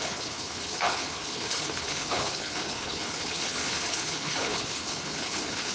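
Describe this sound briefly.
Onions, whole spices, nuts and green chillies sizzling in hot oil in a frying pan while being stir-fried with a slotted metal spoon. The spoon knocks and scrapes against the pan at uneven moments over the steady sizzle.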